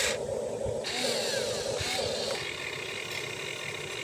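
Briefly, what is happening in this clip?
Huina radio-controlled toy excavator's small electric motors whining steadily as the boom and arm move.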